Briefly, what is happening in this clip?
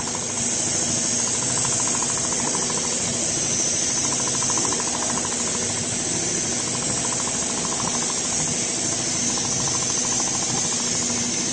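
CNC flatbed leather sewing machine running a quilting pattern.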